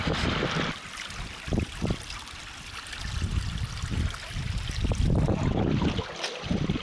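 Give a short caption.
Muddy floodwater flowing fast through a drainage ditch, with an engine idling steadily underneath.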